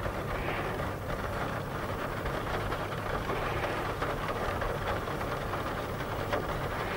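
Rain on a car windscreen, with faint scattered taps over a low, steady engine hum.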